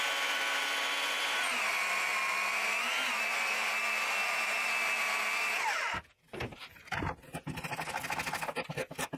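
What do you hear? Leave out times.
Handheld Porter-Cable belt sander running against the curved edge of a maple paddle, a steady whine that shifts in pitch a few times.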